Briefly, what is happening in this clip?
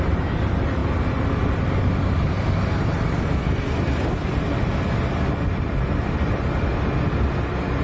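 Steady wind, road and engine noise from a motorcycle riding through dense city traffic, with other vehicles running alongside.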